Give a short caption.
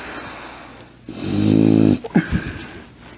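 A man making low, hissy noises with his mouth pressed into his cupped fist.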